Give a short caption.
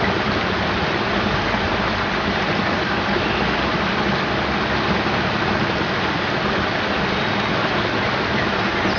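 Spring water cascading over rocks from a cave mouth in a small waterfall into a pool: a steady, even splashing.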